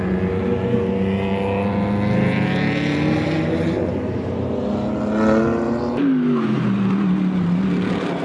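Race car engines running at speed on the circuit, with one car passing by about six seconds in, its pitch falling as it goes.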